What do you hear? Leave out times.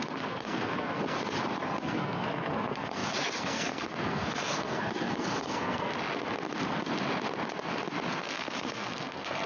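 Fireworks going off all around: a dense, continuous crackle of overlapping bangs and pops from aerial rockets and firecrackers.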